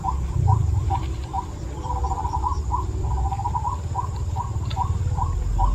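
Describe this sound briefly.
A small night animal calling.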